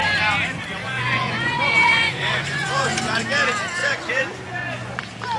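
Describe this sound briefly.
Several voices calling and shouting at once across a youth baseball field, some of them high-pitched, with no clear words. A faint steady low hum runs underneath.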